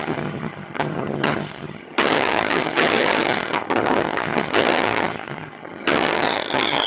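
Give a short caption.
Fireworks going off.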